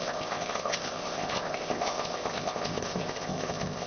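Chicken pieces simmering in their own released juices in an open aluminium pressure cooker: a steady bubbling with faint scattered crackles.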